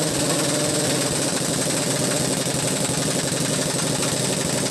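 Air impact wrench running continuously, a rapid steady hammering rattle, as a bolt is worked on a truck's rear axle brake assembly.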